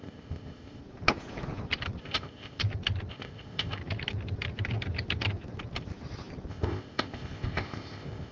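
Typing on a computer keyboard: a fast run of key clicks lasting about four to five seconds, followed by a few separate clicks.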